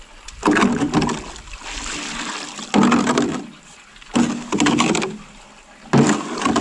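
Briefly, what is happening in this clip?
Two shovels turning wet cement mix in a metal wheelbarrow: wet scraping and sloshing.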